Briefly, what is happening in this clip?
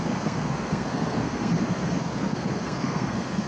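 Steady outdoor rushing noise, even throughout with no distinct events.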